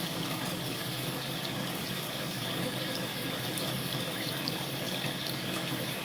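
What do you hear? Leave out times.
Tap water running steadily from a faucet into a stainless steel sink.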